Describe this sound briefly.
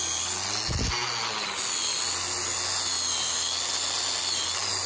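Angle grinder running with a wire cup brush, the wire bristles scrubbing forge scale off a hand-forged steel spoon. The motor's pitch wavers as the brush bears on the metal.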